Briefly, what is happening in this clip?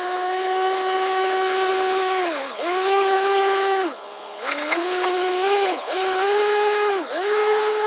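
Kioti CK3510SE compact diesel tractor running under load while dragging a box blade over gravel.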